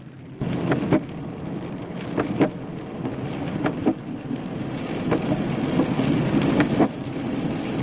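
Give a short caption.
Heard from inside a car on a wet, icy road: steady road and tyre noise, with many sharp, irregular ticks of small hard pellets striking the windshield and body.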